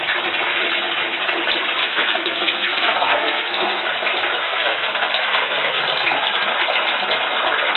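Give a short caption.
Bathtub faucet running, a steady stream of water pouring from the spout into the tub.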